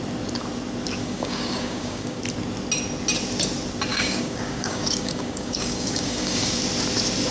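Metal forks clicking and scraping against a bowl of instant ramen noodles while someone eats, then noodles being slurped near the end.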